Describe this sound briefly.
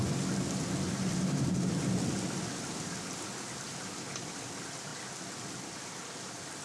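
Rain falling steadily.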